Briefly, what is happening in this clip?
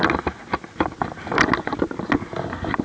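Irregular bursts of scraping, rustling and knocking close to the microphone, with sharp clicks in between: handling noise of gear being moved about in a kayak.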